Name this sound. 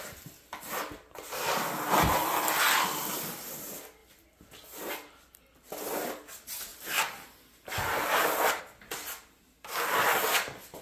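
trowel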